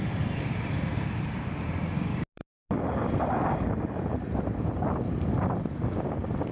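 Wind rushing over the microphone and road rumble while riding through town traffic, steady apart from a sudden break of silence of about half a second, roughly two and a half seconds in.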